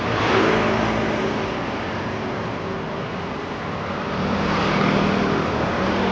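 Motor scooters passing on a motorcycle ramp over steady traffic noise, swelling twice: about half a second in and again around five seconds.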